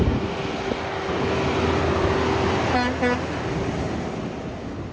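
Heavy truck passing close by, with two short horn toots about three seconds in, its noise fading away after them.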